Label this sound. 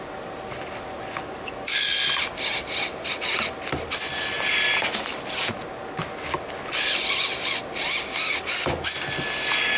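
electric motor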